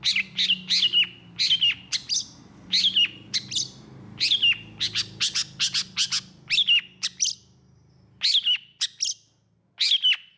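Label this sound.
shrike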